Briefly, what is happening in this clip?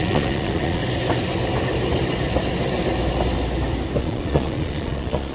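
TCDD DE 24000 diesel-electric locomotive pulling away, its engine growing louder with a rising whine.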